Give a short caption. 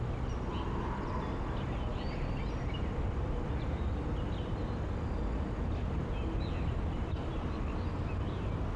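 City outdoor ambience.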